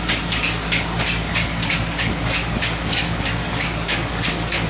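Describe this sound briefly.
A 30-inch stone flour mill (atta chakki) grinding, driven by a 25 HP electric motor.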